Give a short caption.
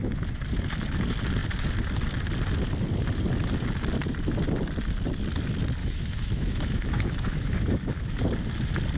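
Santa Cruz Bronson mountain bike descending a rocky singletrack at speed: steady wind rush on the helmet-mounted microphone, tyres crunching over gravel and rocks, and constant knocks and rattles from the bike over bumps.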